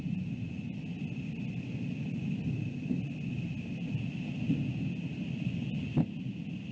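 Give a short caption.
Fireworks shells bursting at a distance: about a dozen sharp booms at uneven intervals, a few in quick pairs. Underneath runs a steady low rumble and a constant high-pitched tone.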